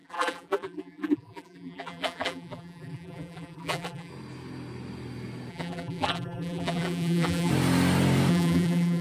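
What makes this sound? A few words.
handling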